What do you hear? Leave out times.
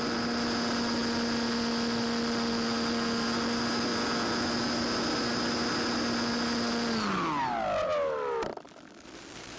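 Electric motor and propeller of an FPV model plane running steadily under power with a high whine.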